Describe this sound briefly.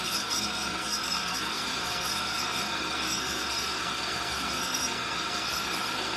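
Tool and cutter grinder's wheel grinding the point of a hardened center that the motorized work head spins, with both motors running steadily under a grinding hiss. The center is being ground true and still runs out a little.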